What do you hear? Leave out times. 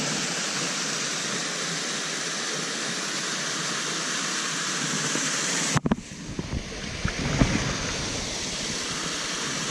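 Small waterfall on a creek, spilling steadily into a pool with a constant rush of water.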